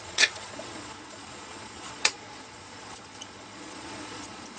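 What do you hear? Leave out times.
Small metal clicks of a flathead screwdriver working in a steel .22 rifle bolt during reassembly.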